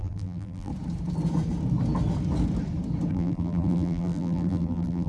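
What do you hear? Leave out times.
Running noise inside a Copenhagen S-tog electric commuter train on the move: a steady low rumble of wheels on rails.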